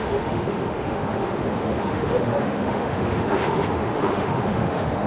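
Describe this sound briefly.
Steady wind and choppy harbour water noise.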